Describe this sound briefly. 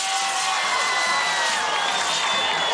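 Castillo fireworks tower burning: a dense, steady crackle and hiss of spinning fireworks.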